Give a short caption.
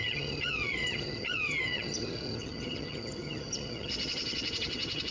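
Insects in a morning chorus.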